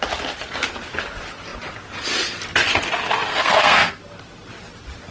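Cardboard advent calendars being handled and slid into a stack: rustling and scraping of card, in a few bursts with the longest and loudest around three and a half seconds in.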